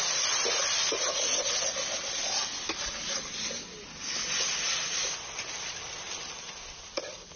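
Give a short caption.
Prawn and parwal stuffing sizzling in mustard oil in a metal kadai while a metal spatula stirs and scrapes it, clicking against the pan. The filling is being sautéed (kosha) until well cooked.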